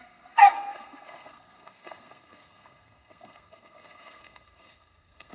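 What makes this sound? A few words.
dog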